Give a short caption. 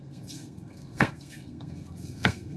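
Kitchen knife chopping a vegetable on a plastic cutting board.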